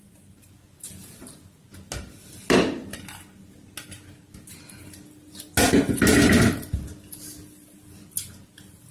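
Glass serving bowl and wooden plate knocking together as rice is tipped out: one sharp knock about two and a half seconds in, then a louder clatter lasting about a second around five and a half seconds in.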